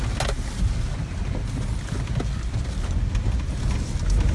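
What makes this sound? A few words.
vehicle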